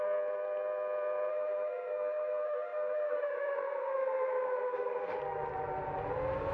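Air-raid siren sounding one long, even wail; its pitch sags slightly and climbs back near the end. A low rumble joins it about five seconds in.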